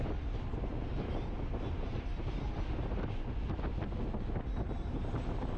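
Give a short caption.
Steady rumble of road and wind noise from a Nissan 300ZX being driven at a constant pace.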